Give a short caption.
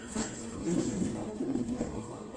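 Brahmaputra Mail Express coaches rolling along the track, heard from the open doorway: a steady wheel rumble with irregular clacks from the rails and joints.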